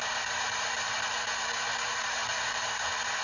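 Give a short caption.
P-SB7 spirit box radio sweeping in reverse, giving a steady hiss of radio static.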